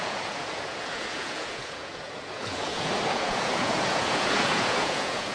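Waves on choppy open water washing at a sandy shore, a steady rush that eases a couple of seconds in and swells again.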